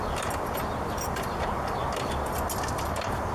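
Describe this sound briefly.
Car door of a 1959 Edsel Ranger being unlatched and opened.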